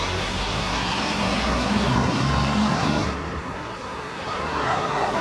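Road traffic: a motor vehicle going past, its engine rising and then dropping away a little over two and a half seconds in, over a steady low rumble.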